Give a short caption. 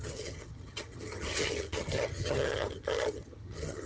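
Flat shoelaces rubbing and sliding through the eyelets and over the leather upper of an Air Jordan 1 Low as hands thread and pull them tight. Irregular rustling and small clicks, with a few dull bumps as the shoe is handled.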